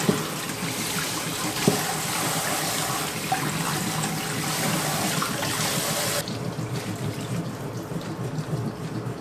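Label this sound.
knife chopping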